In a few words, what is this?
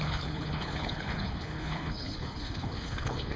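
motorboat engine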